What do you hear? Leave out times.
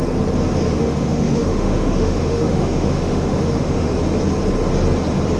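Ponsse forestry harvester's diesel engine running steadily, heard from inside the cab.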